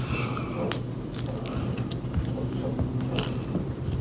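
Pimple putty being squeezed and kneaded by hand, faint and squishy, with the beads inside popping in small sharp clicks, the loudest about a second in.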